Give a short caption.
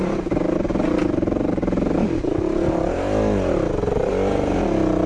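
Dual-sport motorcycle engine running with the throttle changing, its pitch rising and falling as it revs up and down.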